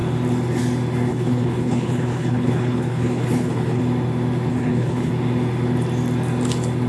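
Steady mechanical hum from a running appliance, with a faint regular pulsing in it.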